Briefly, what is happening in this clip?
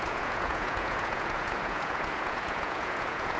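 Large audience applauding steadily and at length.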